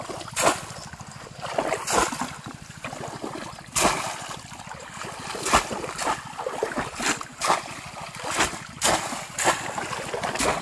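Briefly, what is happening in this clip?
Shallow paddy-field water splashing and sloshing over and over as people wade and fish in it.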